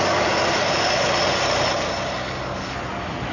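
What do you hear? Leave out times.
Hino 500 truck's diesel engine running under load among passing road traffic.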